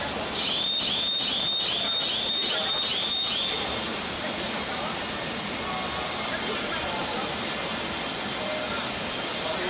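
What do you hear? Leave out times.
Steady loud roar of a steel foundry's melting shop.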